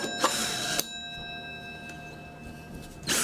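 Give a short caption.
Power drill with a hole saw stopping.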